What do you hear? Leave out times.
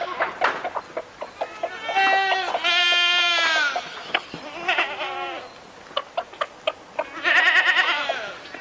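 Goats bleating: four long calls, the last one with a quavering pitch, with short clicks in the gaps between them.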